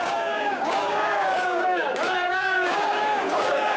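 Mikoshi bearers shouting a chant together as a crowd, with sharp wooden claps of hyoshigi clappers struck now and then over the voices.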